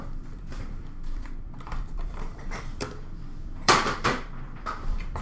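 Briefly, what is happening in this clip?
Hands handling and opening trading card box packaging.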